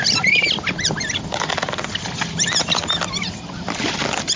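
Small birds chirping with quick warbling calls throughout, with two short spells of crinkling and clicking from plastic food packaging being handled, about one and a half and two and a half seconds in.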